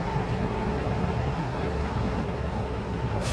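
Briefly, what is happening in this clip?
Tatra six-wheel-drive trial truck's diesel engine running steadily under load as the truck crawls through mud.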